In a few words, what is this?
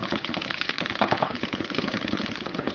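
paintball marker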